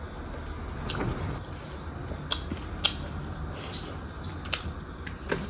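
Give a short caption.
Close eating sounds: fingers mixing rice and pork curry on a plate, and chewing, with scattered sharp smacks and clicks.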